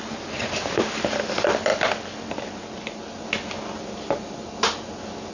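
Small sharp clicks and taps of a plastic pouring jug and spatula being picked up and knocked lightly while chocolate mousse is spooned into a silicone mould: a quick cluster about half a second in, then a few single taps later.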